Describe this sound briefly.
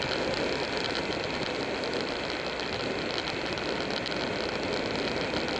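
Buell 1125R motorcycle's V-twin engine running at a steady cruise, heard from on board and mixed with a steady rush of wind noise on the microphone.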